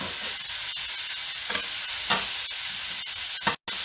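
Shell-on shrimp sizzling in a hot frying pan as they are turned over, with a few light clicks through the steady sizzle. The sound cuts out for an instant near the end.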